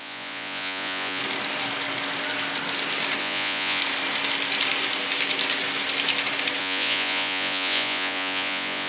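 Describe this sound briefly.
Roco H0e model of the ÖBB 1099 locomotive running a train of coaches around a small layout: the model's motor hums steadily over a constant fine rattle and clicking of small wheels on the track.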